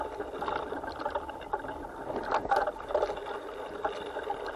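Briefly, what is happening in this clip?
Mountain bike rolling fast along a dirt trail, heard through a bike-mounted camera: a steady rush of tyre and wind noise.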